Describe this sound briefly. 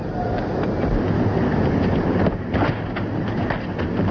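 Scuffling and a quick series of sharp knocks from a fistfight, over a steady rushing noise.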